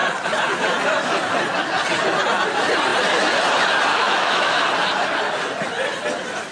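Studio audience laughing together, building to its loudest in the middle and dying away near the end.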